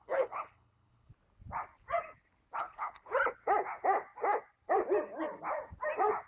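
A dog barking repeatedly: a few barks, a pause of about a second, then a fast run of barks at about four or five a second.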